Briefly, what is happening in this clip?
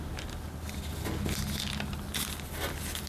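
Parchment paper crinkling and soft pie dough peeling as star shapes are cut with a metal star cookie cutter and lifted away, in scattered crackly bursts.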